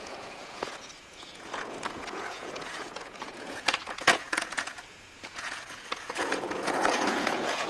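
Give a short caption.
Skateboard wheels rolling over asphalt, in two stretches.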